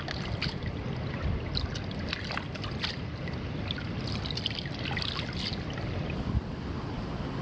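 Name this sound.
stream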